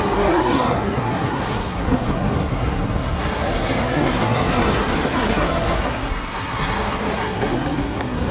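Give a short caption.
Surf breaking and washing up the beach, a steady rushing that swells and eases, with wind buffeting the microphone.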